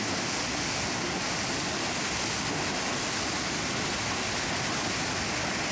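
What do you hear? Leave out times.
Loud, steady rush of a rain-swollen waterfall and the white-water stream below it, water pouring and churning over rocks.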